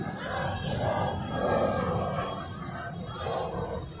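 Indistinct, muffled voices talking, with no words that can be made out.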